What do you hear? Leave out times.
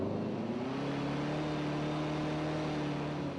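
Volkswagen Beetle engine revved hard, its note rising and falling, while the wheels spin in mud.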